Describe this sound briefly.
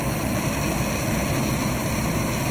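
Creek water rushing steadily over rocks and small falls.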